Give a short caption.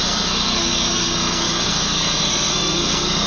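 Wood-Mizer LT35 portable bandsaw mill running steadily under load as its band blade saws lengthwise through a pine log, the engine note holding even throughout.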